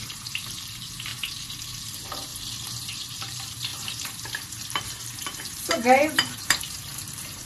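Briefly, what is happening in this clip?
Butter sizzling as it melts in a non-stick frying pan on a gas burner: a steady hiss.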